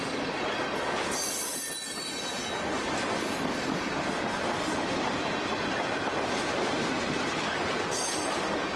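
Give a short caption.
Freight train of covered hopper cars rolling past close by, wheels clattering over the rails with a thin steady squeal and a couple of brief high screeches.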